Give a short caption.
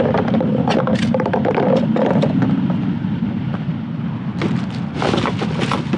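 Plastic and paper rubbish crackling and rustling as it is grabbed with a litter picker and pushed into a black plastic bin bag, with many sharp clicks and crinkles.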